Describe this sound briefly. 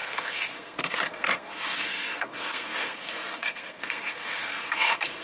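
Plastic takeout containers being handled and opened: crackling and rubbing of a lid being pulled off, with several light clicks and knocks of plastic on a wooden tray.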